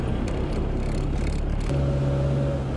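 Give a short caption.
Car engine running with road noise while driving over a potholed, partly gravel road. The engine's pitch rises and falls with the throttle, with a few sharp knocks from bumps.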